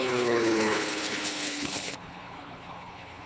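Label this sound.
motorcycle engine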